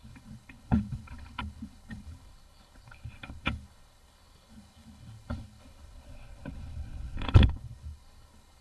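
Small clicks and creaks from a compound bow and its mounted camera as the bow is handled and aimed, with a louder sharp knock about seven seconds in.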